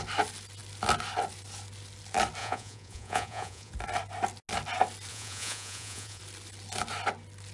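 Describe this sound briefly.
Kitchen knife chopping stinging nettle leaves on a plastic cutting board: a long run of repeated, irregular cutting strokes.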